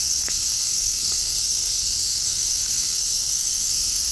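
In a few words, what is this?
insects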